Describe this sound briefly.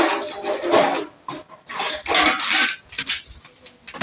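Irregular scrapes, knocks and rustles from handling a stainless steel wood-burning stove: the stove is tipped, and its metal ash tray is pulled out and set down on a concrete floor.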